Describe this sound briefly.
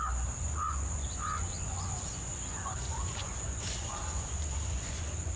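Birds calling.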